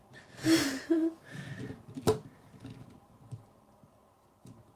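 Plastic K'nex toy truck handled on a wooden tabletop, pressed down on its suspension and moved about: a low rumble and one sharp plastic click about two seconds in, then a few faint ticks. A brief voiced sound about a second in.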